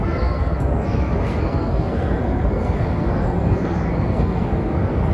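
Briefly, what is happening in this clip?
Outdoor background noise: a steady low rumble, with a few faint short bird calls now and then.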